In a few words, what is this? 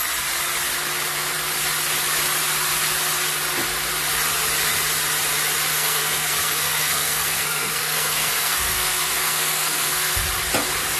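electric drill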